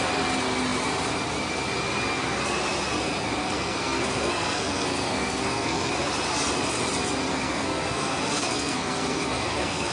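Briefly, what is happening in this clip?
Vacuum cleaner running steadily over carpet, a constant motor whine over the rush of air.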